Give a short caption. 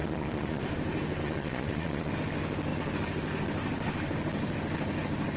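Indian Railways express train running at about 128 km/h, heard from an open coach door: a loud, steady rush of wind with wheel-on-rail noise and a low hum.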